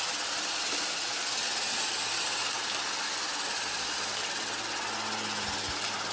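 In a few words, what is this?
vacuum cleaner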